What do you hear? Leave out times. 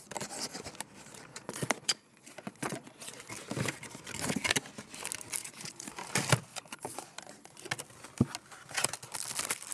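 Cardboard product box being opened by hand: irregular rustling, scraping and small knocks as the box and its paper inserts are handled.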